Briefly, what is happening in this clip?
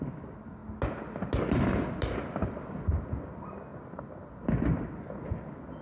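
Fireworks going off.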